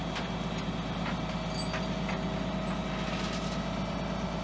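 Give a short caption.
Kenworth rollback tow truck's diesel engine running steadily while its Vulcan bed's hydraulics tilt the bed and winch a pickup aboard, a constant hum with a whine on top. A few short metallic knocks now and then.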